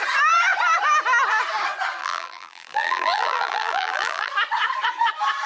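People laughing and snickering in repeated bursts, with a short lull about two seconds in.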